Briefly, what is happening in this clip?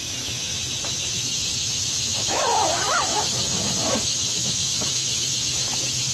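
Steady high drone of insects in the trees.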